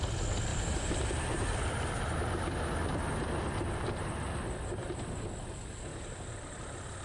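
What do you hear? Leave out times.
Toyota LandCruiser 200 series driving along a dirt bush track.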